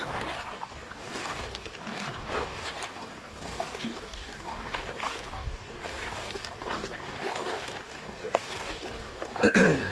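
Kayak paddling on a river: the paddle dipping and splashing with dripping water, and light rain spattering around. About nine seconds in there is a short, loud sound that falls in pitch.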